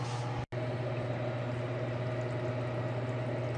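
A pan of okra and tomato stew simmering under a glass lid, over a steady low hum. The sound cuts out for an instant about half a second in.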